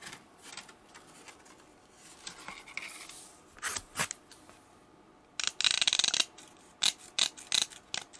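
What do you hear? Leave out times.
Scissors snipping through aluminium wire mesh in irregular sharp cuts, with the mesh rustling and scraping as it is handled.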